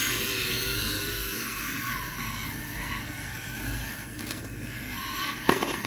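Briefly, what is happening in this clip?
Small electric motor and gear train of an Axial SCX24 1/24-scale RC crawler whining as it climbs over rocks.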